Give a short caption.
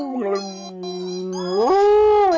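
Husky howling: a series of long, wavering howls that rise and fall in pitch, with short breaks between them and at times two howling voices overlapping.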